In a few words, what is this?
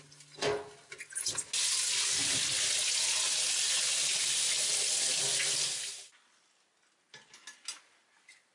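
water tap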